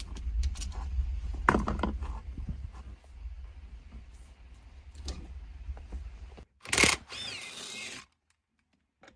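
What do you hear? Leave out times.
Hand tools and metal parts clicking and clinking as the bolts of a manual-transmission shifter are undone, with a low handling rumble. It comes in short separate bursts with abrupt cuts and gaps of silence between them.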